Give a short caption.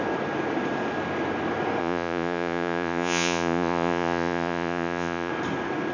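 Diesel engine of a 2019 Seagrave Aerialscope tower ladder truck idling steadily.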